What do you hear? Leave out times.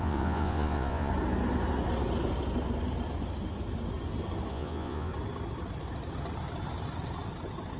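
Class 37 diesel locomotive.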